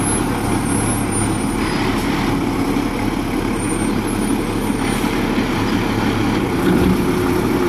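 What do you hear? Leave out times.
Front-loader garbage truck's diesel engine running while it reverses.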